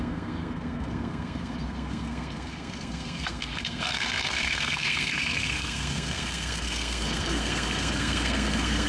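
A garden hose being turned on at an outdoor spigot: a sharp click about three and a half seconds in, then water starts rushing through the tap and hose, loudest at first and then settling. A low steady hum runs underneath.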